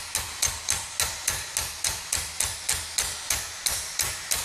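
Hammer tapping a pin through a Farmall H brake band and its linkage: quick, evenly spaced sharp metal taps, about three to four a second.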